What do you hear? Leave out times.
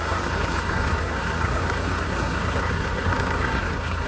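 Land Rover Discovery 1's 200Tdi four-cylinder turbodiesel running steadily as the vehicle creeps along a dirt trail, heard from inside the cab as a constant low drone.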